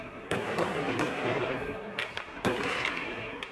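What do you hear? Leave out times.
A firework cake firing shot after shot.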